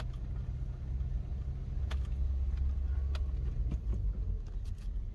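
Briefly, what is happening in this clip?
Car driving slowly, heard from inside the cabin: a steady low rumble of engine and tyres on the road, with a few short knocks and rattles along the way.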